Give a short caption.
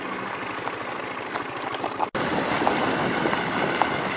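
Motorcycle riding along a gravel dirt track.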